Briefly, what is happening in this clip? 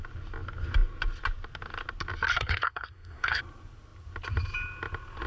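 Scrapes and crunches of a small snow shovel digging in deep snow, over a low steady rumble.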